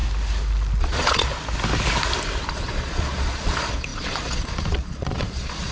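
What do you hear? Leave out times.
Wind rumbling on the microphone and shallow river water sloshing as a man wades beside a belly boat, with rustling of clothing and knocks from handling gear.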